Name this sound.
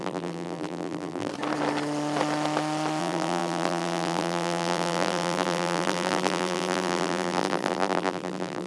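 motorcycle engine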